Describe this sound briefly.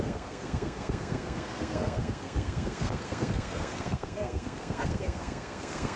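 Wind buffeting the microphone over the steady wash of surf on the shore, in uneven gusts.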